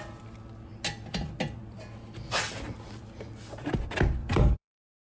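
Metal tools clinking and knocking irregularly against a car's rear brake caliper bracket as a wrench is set on its bolts, with a short scrape about two and a half seconds in and two louder knocks just before the sound cuts off abruptly.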